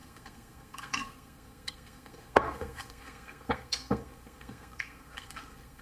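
Chopsticks clicking and knocking against ceramic bowls and plates as food is picked up, in a few scattered sharp taps: the loudest about two and a half seconds in, and two close together around four seconds in.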